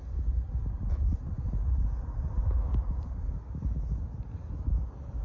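Wind buffeting the microphone: an uneven low rumble that rises and falls, with a few faint clicks.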